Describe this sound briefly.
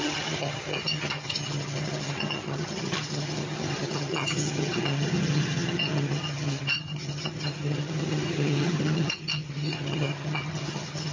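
Hand wire brush scraping over a rusty steel motorcycle wheel hub, with scattered metal clinks as the hub and brake plate are handled.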